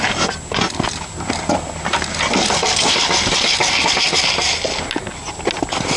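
Close scratchy rustling with many small clicks: a Shetland pony nosing and eating grain from a feed pan with its muzzle right against the camera. The hiss is loudest in the middle and thins out in the last couple of seconds.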